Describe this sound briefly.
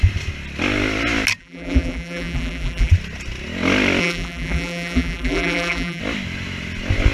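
Dirt bike engine revving up and down over and over as it is ridden hard through an enduro course, with thumps and clatter from the rough ground.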